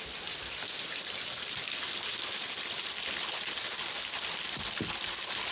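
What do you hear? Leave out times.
Water spraying from a leaking pipe under a wooden bathhouse, spattering steadily onto rocks and debris.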